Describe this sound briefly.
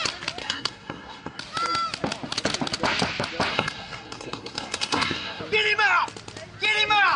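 Paintball markers firing long, rapid strings of shots.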